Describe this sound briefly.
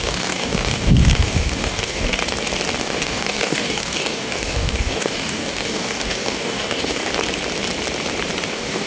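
Steady rain with many individual drops ticking, and a few short, dull low thumps.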